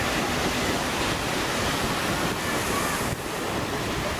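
Choppy waves breaking on the shore, with strong wind buffeting the microphone.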